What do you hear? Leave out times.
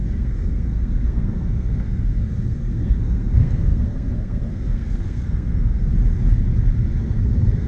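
Ford F-150 pickup driving on a dirt road, heard from inside the cab: a steady low rumble of engine and tyres on the dirt surface.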